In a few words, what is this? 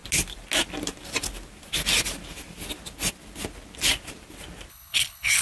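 leather handling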